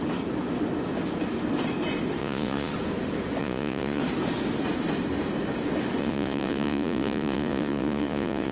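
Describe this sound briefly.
Long freight train of covered wagons passing, a steady rumble of wheels on rails with clicking over the rail joints.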